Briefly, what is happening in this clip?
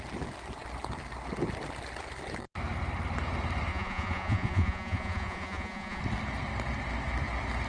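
ST48 diesel locomotive's engine running at low revs with a steady low rumble, under a haze of rain noise.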